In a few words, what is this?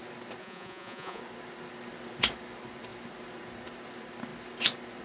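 lighter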